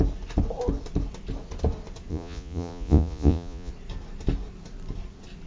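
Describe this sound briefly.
Paintbrush working oil paint onto a stretched canvas.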